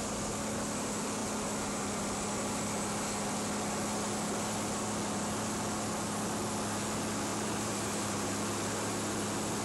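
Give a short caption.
New Holland TG285 tractor's six-cylinder diesel engine running steadily under load while pulling a four-furrow reversible plough through the soil.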